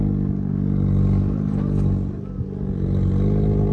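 Audi TT RS's turbocharged 2.5-litre five-cylinder engine revving hard under load as the car climbs a steep rock slope. The revs sag briefly about two and a half seconds in, then pick up again.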